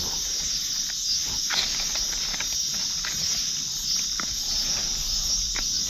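A steady, unbroken high-pitched chorus of forest insects, with a few faint scattered clicks and crackles through it.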